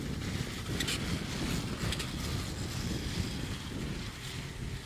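Wind buffeting the microphone over the running of two battery-electric snowmobiles launching and pulling away down a snow drag strip, with a hiss from their tracks on the snow and brief higher squeals about one and two seconds in.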